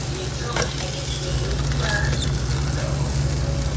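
Egg-dipped bread frying in a pan with a steady sizzle, and a metal utensil clicking and scraping against the pan a couple of times as the slices are lifted. A steady low hum runs underneath.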